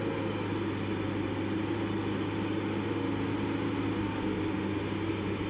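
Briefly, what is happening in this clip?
Diesel engine of a Kirovets K-702MBA-01-BKU wheeled dozer running steadily as the machine pushes sand with its front blade.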